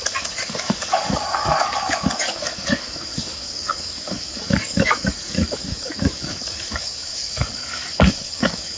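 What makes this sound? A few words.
farm animals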